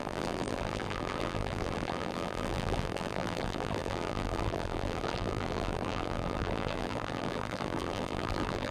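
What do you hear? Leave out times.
Hydraulic excavator digging through water-covered volcanic sand and rock: the machine runs steadily with a low hum, and the bucket scraping through the debris gives sharp clicks and clatters of stones.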